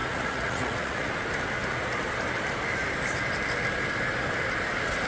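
Steady background din of a crowded exhibition hall, an even wash of noise with no single sound standing out.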